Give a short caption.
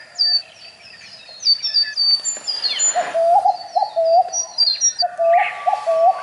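Several birds calling: quick high chirps and trills throughout.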